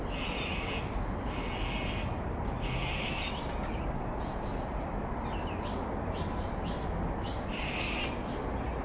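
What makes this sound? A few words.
bird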